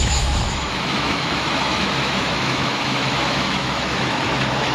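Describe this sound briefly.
Twin outboard motors running steadily at trolling speed, a low hum over the rush of the boat's wake.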